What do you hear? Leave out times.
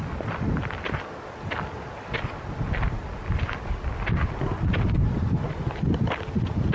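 Footsteps on the dirt and gravel of an old railroad bed, at a steady walking pace.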